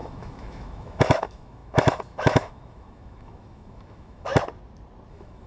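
Airsoft gun firing short bursts of shots: three quick bursts between about one and two and a half seconds in, then one more about four and a half seconds in.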